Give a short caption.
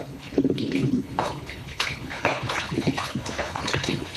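Water splashing in a plastic basin as a child washes in it, in quick irregular splashes.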